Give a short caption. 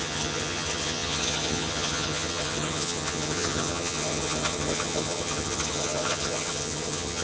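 Wire-fed MIG/MAG welding arc crackling and sputtering steadily as an automatic orbital carriage runs a weld bead around a steel pipe, with a steady hum underneath.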